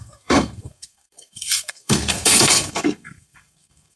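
A thump about half a second in, then about a second of rustling and knocking, with quiet gaps between.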